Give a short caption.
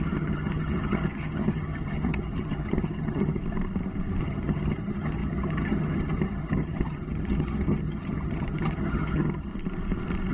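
Steady rumble of a mountain bike rolling along a gravel towpath, picked up by a GoPro riding on the bike, with wind on the microphone.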